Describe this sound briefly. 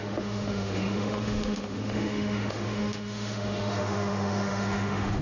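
A low steady hum with a few sharp knocks.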